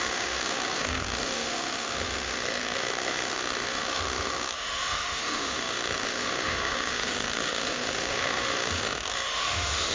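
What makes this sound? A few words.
hammer drill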